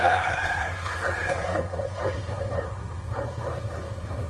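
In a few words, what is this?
chicken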